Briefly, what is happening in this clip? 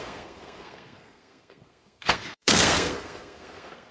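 M3 Carl Gustaf 84mm recoilless rifle firing.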